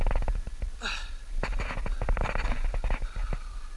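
Low rumble of wind and rubbing on the microphone, with many irregular clicks and ticks from handling the fly rod, line and reel while playing a hooked carp.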